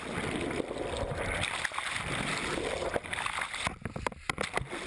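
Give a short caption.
Sea water splashing and rushing against an action camera held at the surface, a loud continuous wash that drops out suddenly and briefly several times.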